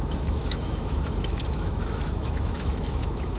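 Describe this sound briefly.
Small clicks, smacks and rustles of people eating a seafood boil with plastic gloves on, over a steady low rumble of a car's cabin.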